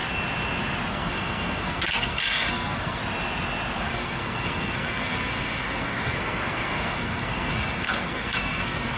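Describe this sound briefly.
A calico cat eating wet food from a stainless steel dish.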